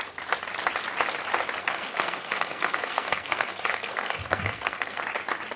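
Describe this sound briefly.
Audience applauding: a few scattered claps.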